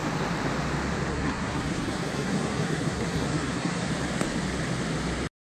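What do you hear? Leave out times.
Steady rushing of flowing water at a river pool, with a low rumble underneath.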